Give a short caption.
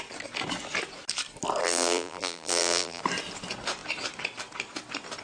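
Close-miked wet chewing of thick, saucy Xinjiang stir-fried rice noodles: a steady run of small mouth clicks and smacks, broken by several louder slurps of the noodles.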